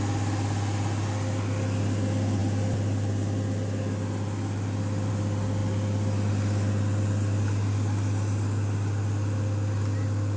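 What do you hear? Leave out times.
Mercedes-Benz Actros 3340 truck's diesel engine running steadily as the loaded tanker crawls through mud: a loud, low, even drone that holds one pitch throughout.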